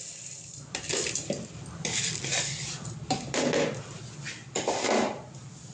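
Stainless-steel mixer-grinder jar being handled on the counter, making a string of irregular metallic clinks and knocks; the loudest come about halfway through and near the end.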